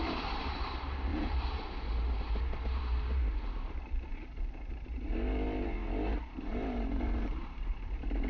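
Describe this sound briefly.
Dirt bike engine revving up and down as it is ridden along a trail, the pitch climbing and dropping again and again, over a steady rush of wind and tyre noise.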